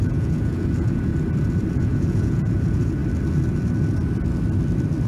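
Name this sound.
jet engine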